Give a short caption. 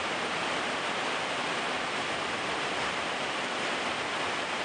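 Rain falling steadily on garden plants and ground: a dense, even hiss that does not change.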